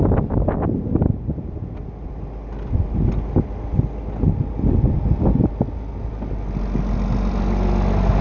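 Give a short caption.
John Deere 4430's turbocharged six-cylinder diesel engine idling steadily.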